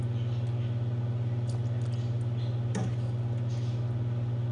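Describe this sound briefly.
A ladle scooping thick Alfredo sauce and knocking against the rims of stainless steel pots: scattered light clinks.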